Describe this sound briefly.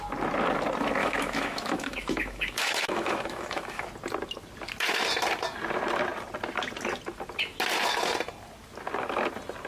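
Freshwater snails being washed by hand in a plastic bucket of water: irregular sloshing and splashing, with sharp clicks of shells knocking together.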